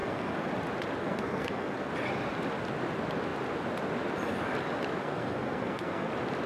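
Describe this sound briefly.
Creek water rushing steadily, with a few faint clicks scattered through it.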